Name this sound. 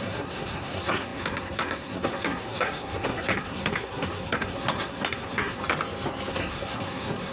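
power hammer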